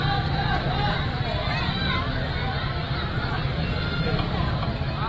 南寮村, Lüdao Township - walking in the Street
walking in the Street, Halloween festival parade